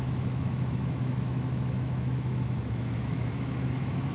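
Recycling truck's engine idling with a steady low hum.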